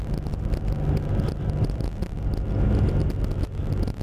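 A car's engine and road noise heard from inside the cabin while driving, a steady low rumble.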